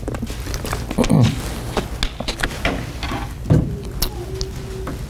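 Handling sounds at a wooden pulpit: a plastic water bottle drunk from and set back down, with a few light knocks and clicks and the rustle of Bible pages turning.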